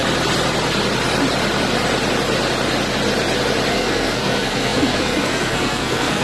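Farm tractor's diesel engine running steadily with an even, unchanging drone.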